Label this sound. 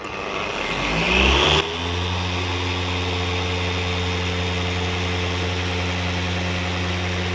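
polisher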